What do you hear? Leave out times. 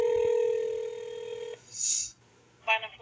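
A telephone line heard through a phone's speaker: a few clicks.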